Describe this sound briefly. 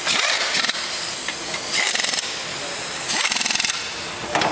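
Motorcycle assembly-line din: a steady hiss with about a dozen short, irregular bursts of louder hissing and clatter.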